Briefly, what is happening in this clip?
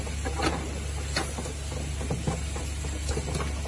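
Automatic perfume bottle filling and capping machine running.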